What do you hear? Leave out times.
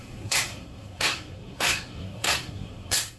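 A hand tool repeatedly striking a cell phone on a concrete floor.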